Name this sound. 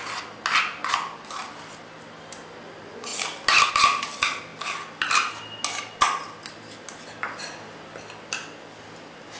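spoon, mixer grinder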